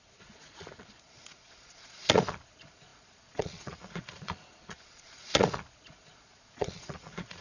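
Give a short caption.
Irregular knocks and thuds of objects being handled.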